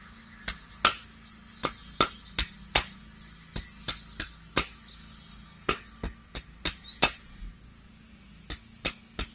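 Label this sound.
wood chopping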